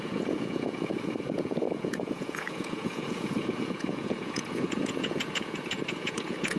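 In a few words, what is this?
engine rumble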